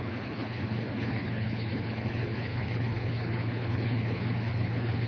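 A steady low background drone with an even hiss over it, unchanging and with no distinct events.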